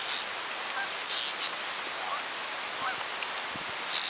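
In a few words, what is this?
fishing reel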